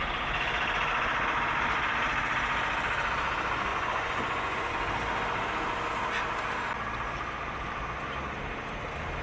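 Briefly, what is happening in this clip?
Vacuum truck running steadily, its blower drawing spilled grain up a large suction hose: an even rushing noise with a few brief knocks.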